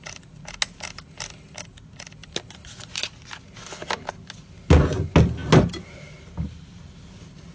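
Camera handling on a Nikon DSLR: small clicks of the body's buttons and controls. These are followed, about halfway in, by three louder clunks and a smaller knock as the lens is twisted off the bayonet mount.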